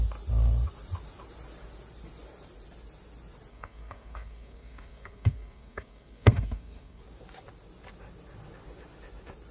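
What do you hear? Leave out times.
A Siberian husky chewing and licking at a toothbrush.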